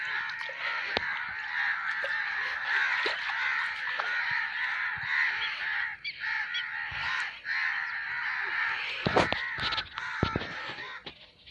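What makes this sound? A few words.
birds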